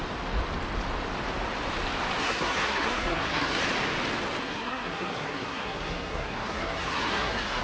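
Small sea waves breaking and washing up a shingle beach, a steady rush of surf that swells and ebbs as waves come in. Wind buffets the microphone with a couple of low bumps about half a second in.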